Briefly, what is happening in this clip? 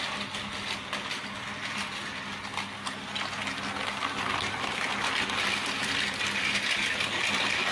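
Battery-powered Tomy toy trains running on plastic track: a steady small-motor whir with fine rattling clicks from the wheels and coaches.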